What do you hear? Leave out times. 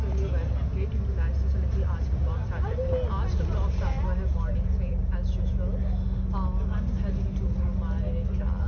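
Inside a moving bus: the steady low rumble of the engine and road.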